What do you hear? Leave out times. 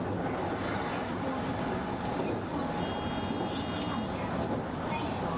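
Steady hum and whir inside the cab of an electric train standing still, its onboard equipment running, with scattered faint clicks.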